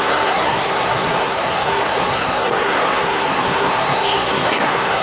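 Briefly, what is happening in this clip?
Steady rush of flowing river water with scattered bird chirps over it.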